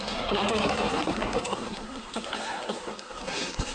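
Mountain bike rolling fast downhill over a dirt and dry-grass trail: a steady rush of tyre noise with small rattles and clicks from the bike, and a single thump near the end as it hits a bump.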